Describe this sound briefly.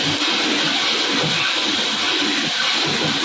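Freshly roasted Arabica coffee beans churning in a coffee roaster's cooling tray, stirred round by rotating arms: a steady rushing rustle that stays even throughout.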